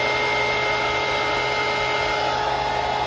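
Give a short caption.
Small handheld heat gun running, shrinking heat-shrink tubing over the LED's wire leads.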